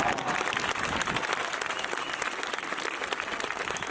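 Audience of children and adults applauding: dense, steady clapping, with a few high voices calling out right at the start.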